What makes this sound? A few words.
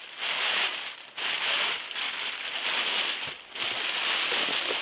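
plastic bag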